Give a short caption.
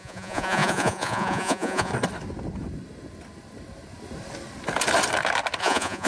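Minivan manoeuvring on icy, snowy ground during a drive-over test.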